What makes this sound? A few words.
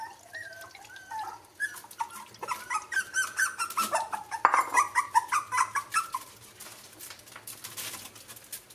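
puppies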